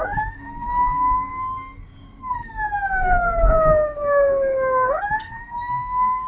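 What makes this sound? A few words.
siren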